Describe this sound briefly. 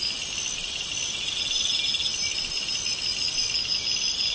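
Night insects, crickets, chirping in regular repeating bursts and trills over a steady high hiss.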